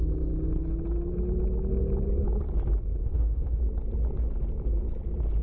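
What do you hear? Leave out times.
Wind buffeting the camera microphone on a Kaabo Wolf King GT electric scooter riding at speed.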